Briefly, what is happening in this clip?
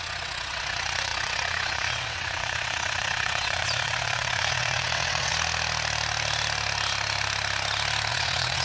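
Mahindra Yuvo 575 DI tractor's four-cylinder diesel engine running steadily under load, driving a rotary tiller through the soil.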